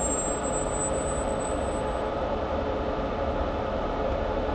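A high-pitched sine test tone from the loudspeaker of a breadboarded transformer-coupled push-pull transistor amplifier. It glides slowly upward from about 7.5 kHz to about 9 kHz as a frequency-response sweep runs. Faint hiss sits underneath.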